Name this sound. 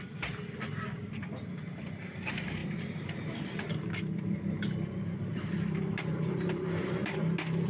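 printer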